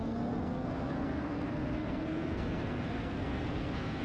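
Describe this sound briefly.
Heavy wind roar on the microphone at high speed, cut abruptly to a car engine pulling hard under full acceleration: its note rises, drops back at an upshift and climbs again slowly. The wind roar cuts back in.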